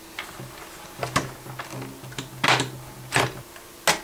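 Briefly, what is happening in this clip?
Cordless electric screwdriver driving screws into the plastic body of a cordless stick vacuum.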